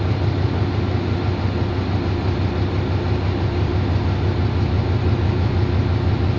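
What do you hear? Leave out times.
Diesel locomotive standing at the platform with its engine idling: a steady low drone with a constant hum that does not change.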